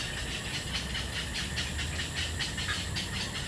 Daan Forest Park, Da'an District, Taiwan - Bird calls
Bird calls, Ecological pool, in the park
26 June 2015, 22:03